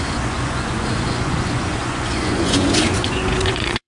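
Diamondback terrapin scraping garden soil with her hind feet as she covers her nest: a few short scratchy scrapes about three quarters of the way in, over a faint outdoor background.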